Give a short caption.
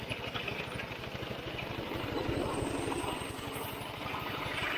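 Small single-cylinder gasoline engine of a go-kart-converted Power Wheels Mustang running steadily, its rapid firing pulses swelling louder a few times.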